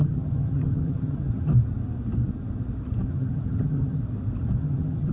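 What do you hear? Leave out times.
Steady low rumble heard from inside a car sitting out windy rain, with a few short knocks scattered through.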